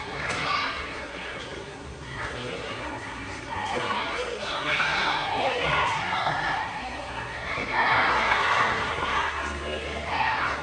Piazza del Duca/Via del Carmine - Children playing in the alleyways, passers-by.
[Hi-MD-recorder Sony MZ-NH900 with external microphone Beyerdynamic MCE 82]